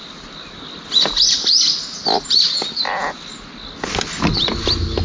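Small birds chirping in short calls. About four seconds in there are a couple of sharp knocks, followed by a low steady hum with a faint whine above it that runs on to the end.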